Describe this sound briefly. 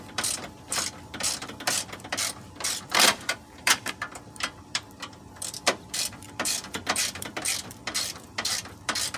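Hand ratchet wrench clicking in quick runs of strokes as bolts are backed out during front bumper removal.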